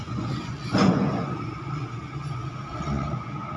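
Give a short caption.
Diesel engines of a container reach stacker and trucks running, with a steady whine over the engine noise.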